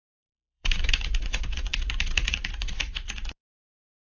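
Rapid typing on a computer keyboard: a fast, irregular run of key clicks starting about a second in and stopping abruptly.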